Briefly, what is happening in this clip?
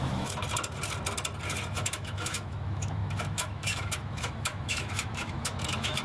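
Steady road and engine noise of a vehicle driving at highway speed.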